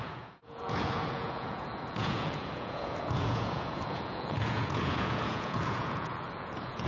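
Basketballs bouncing on a hardwood gym floor: repeated sharp thuds that echo in the large hall, with the sound cutting out briefly about half a second in.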